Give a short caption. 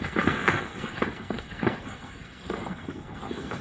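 A mule team's hooves clip-clopping on packed dirt.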